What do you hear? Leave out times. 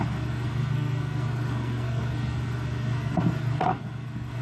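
Small metallic clicks of hand tools and carburetor parts being handled on a workbench.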